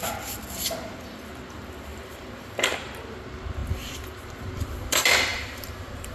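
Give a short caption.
Two monkeys eating peeled mango: scattered soft mouth and handling noises from the fruit.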